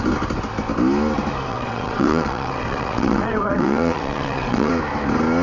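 Husqvarna TE300i's 300 cc fuel-injected two-stroke single running at low speed, revving up and falling back in short throttle blips about once a second.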